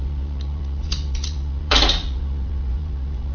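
Scissors snipping the knitting yarn: two light clicks a little over half a second in, then a louder cluster of quick clicks about one and a half seconds in.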